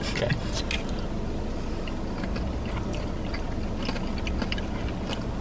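Steady low rumble inside a car cabin, with faint clicks of forks and chewing while two people eat.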